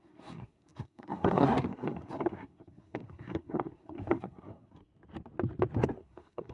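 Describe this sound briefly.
Hands working a plastic B-pillar trim panel and seatbelt webbing into place in a car: irregular knocks, taps and scraping.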